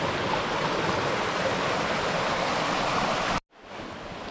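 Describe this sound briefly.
Shallow rainforest stream rushing over rocks and small cascades, a steady wash of water noise.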